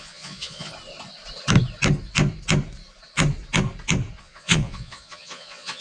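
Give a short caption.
A series of sharp knocks and clacks at an uneven pace, some in quick runs of three or four, others single.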